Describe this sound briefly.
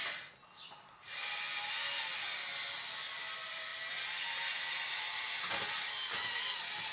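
Small electric drive motors and gearboxes of a Bruder CAT D11 bulldozer model converted to radio control, running with a steady high whine and clicking tracks as it drives and pushes sand.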